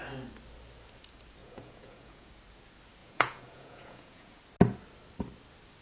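A honey squeeze bottle gives a short sputter as it is squeezed, then a few sharp clicks and knocks, the loudest about four and a half seconds in, as the bottle is handled and set down on the wooden worktop.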